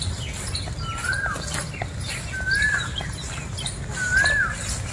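A bird calling: a short whistled note that rises then drops, repeated three times about a second and a half apart.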